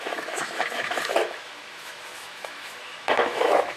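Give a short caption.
Glass mugs of iced tea set down and slid on a wooden tabletop.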